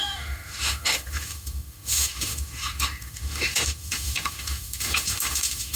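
Wooden roof poles and boards creaking and knocking as they are pushed and shifted by hand, with scattered small cracks and one sharp knock about three and a half seconds in.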